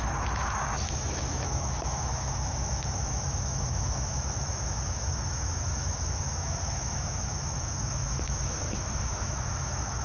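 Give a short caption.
Crickets in a steady high-pitched chorus.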